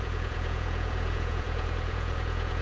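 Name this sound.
boat engine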